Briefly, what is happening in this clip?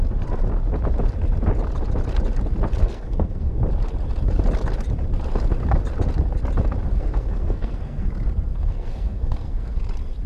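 Loud, steady wind rush buffeting the microphone of a camera moving fast downhill, with scattered knocks and scrapes from the ride.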